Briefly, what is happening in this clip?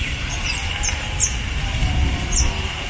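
Outdoor rural ambience: a low rumble of wind on the microphone under a steady high hiss, with short high chirps scattered through.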